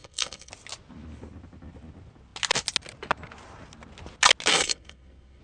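Clear adhesive tape (Scotch tape) being pulled off the roll and torn with the teeth, in several short bursts. The loudest comes about four seconds in.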